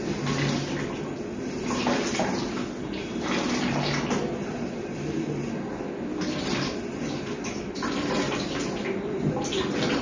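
Lukewarm salt water being forced out through the nose into a plastic bucket during shitkrama neti, one nostril at a time: a series of short nasal gushes of water and breath splashing into the bucket, roughly every one to two seconds.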